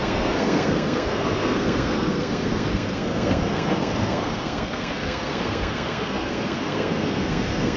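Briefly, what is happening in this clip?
Ocean surf washing ashore in a steady wash of noise, with wind buffeting the microphone.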